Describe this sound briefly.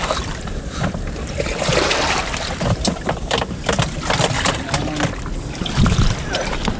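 Wind rumbling on the camera microphone, with scattered clicks, knocks and brief rustles as fishing gear and a bait bucket are handled.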